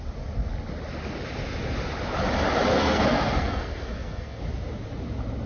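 Sea waves on the shore: one wave swells up, breaks and washes in with a rushing hiss about halfway through, then ebbs. Low wind rumble on the microphone runs underneath.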